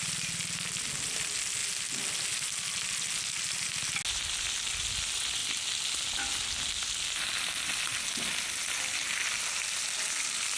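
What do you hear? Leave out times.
Chicken pieces sizzling in oil on a large flat metal griddle: a steady frying hiss. A metal spatula scrapes and turns the pieces now and then, adding brief clicks.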